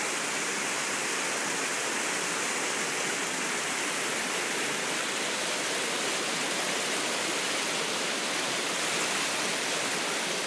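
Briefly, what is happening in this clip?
Whitewater river rapids rushing over boulders: a steady, unbroken rush of water.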